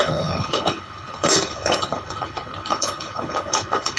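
Scattered clicks and knocks of a hair clipper's plastic casing and parts being handled and fitted back together, with one sharper click about one and a half seconds in.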